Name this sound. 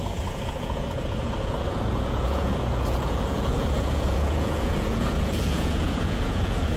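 truck engine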